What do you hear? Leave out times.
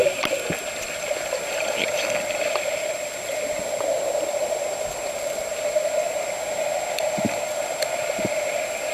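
Water gurgling and sloshing around the camera.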